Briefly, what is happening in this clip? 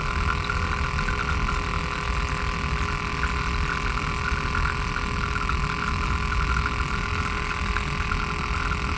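A small 3D-printed water pump's DC motor humming steadily with a few fixed tones, while its water pours and splashes into the fountain bowl.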